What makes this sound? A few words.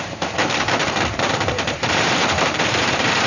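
firecrackers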